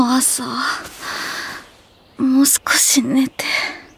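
A soft, sleepy female voice murmuring in a breathy near-whisper: two short phrases, the second about halfway in, with a breathy hiss between them.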